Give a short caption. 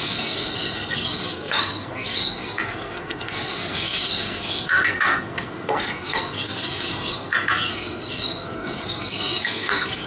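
Metal spoon stirring a flour coating batter in a steel bowl, with a few sharp clinks of the spoon against the bowl. Birds chirp on and off in the background.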